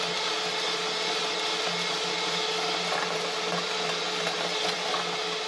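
Electric hand mixer running steadily at constant speed, its twin beaters whipping chilled cream in a glass bowl, with a few faint ticks. The cream is being whipped to stiff peaks.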